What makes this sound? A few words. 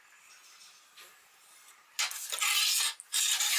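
welding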